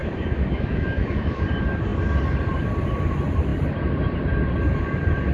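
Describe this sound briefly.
Freight train cars rolling past on two parallel tracks: a steady rumble of wheels on rail.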